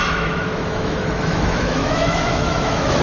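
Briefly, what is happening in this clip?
Automated coil-handling machine with a rotating arm running at speed: a steady machine hum with a whine that rises and falls in pitch as the arm speeds up and slows. A few sharp mechanical clicks come through.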